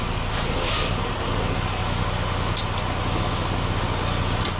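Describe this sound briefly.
Cab interior of a 2021 Freightliner Cascadia semi truck, with its diesel engine and road noise running steadily.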